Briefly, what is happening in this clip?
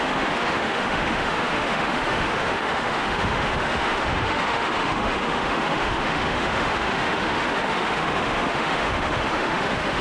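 Heavy rain falling steadily.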